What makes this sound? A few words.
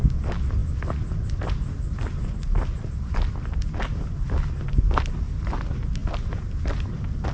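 footsteps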